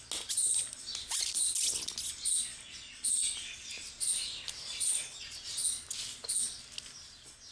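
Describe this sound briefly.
A rubber balloon being blown up by mouth in a string of short breathy puffs.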